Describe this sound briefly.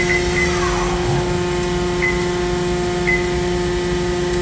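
DMG Mori NTX 1000 main spindle spinning at its 5,000 RPM maximum with a short bar in the chuck: a steady, quiet hum carrying a few fixed tones.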